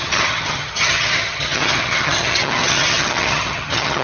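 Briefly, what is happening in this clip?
Paintball markers firing.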